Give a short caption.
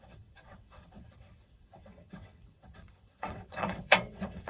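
Hand socket ratchet and socket on a rusted bumper bolt: scattered, irregular metal clicks and taps as a socket is tried for size.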